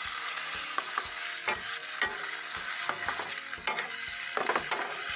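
Diced pork frying with onion, garlic and tomato in a nonstick pan: a steady sizzle, with a spatula scraping and clicking against the pan at irregular moments as the meat is stirred.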